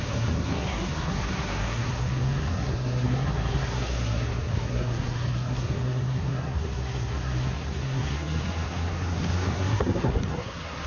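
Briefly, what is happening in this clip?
Engine of the moving vehicle the recording is made from, running steadily with road noise.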